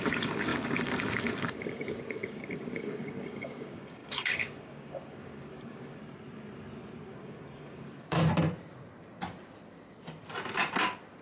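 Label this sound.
water tap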